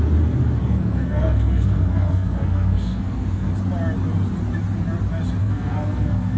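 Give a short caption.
A motor vehicle's engine runs nearby as a steady low rumble.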